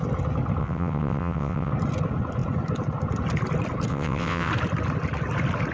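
Water splashing and trickling around a wading man's legs and hands as he works a split-bamboo fence fish trap, with a brighter splash about four and a half seconds in. A steady low rumble lies under it throughout.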